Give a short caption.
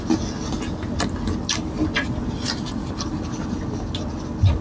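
Close-miked eating with the hands: scattered small wet clicks and smacks of chewing and fingers working rice and pork.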